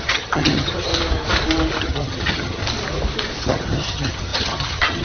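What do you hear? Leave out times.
Indistinct background chatter of several people in a meeting room, with scattered small clicks and knocks over a low steady hum.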